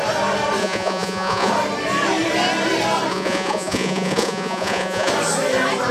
köln, alcazar - fc köln anthem
at this place, cologne carnival survives the whole year. what you hear is the hymn of cologne soccer club fc köln.
Cologne, Germany